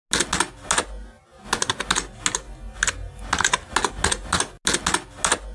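Typing on a computer keyboard: about twenty separate keystroke clicks in an uneven rhythm, with a short pause after the first few.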